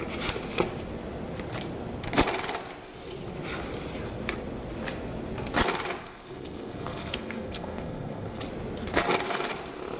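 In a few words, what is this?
currency counter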